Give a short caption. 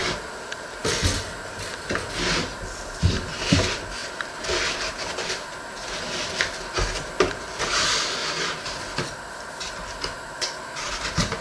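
Kitchen handling noises.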